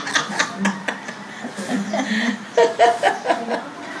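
An elderly woman laughing in short, repeated chuckles that trail off in the first second, followed by a second burst of laughter about three seconds in.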